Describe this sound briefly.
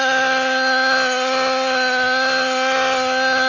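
Husqvarna 128R brushcutter's small two-stroke engine running at high speed while mowing, with a steady high pitch.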